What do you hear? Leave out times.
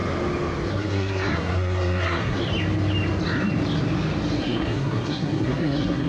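Small birds chirping: short, high, falling calls repeated many times, over a faint steady hum.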